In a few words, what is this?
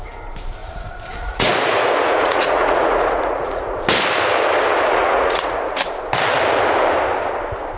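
rifle shot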